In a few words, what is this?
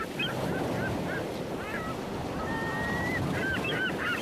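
surf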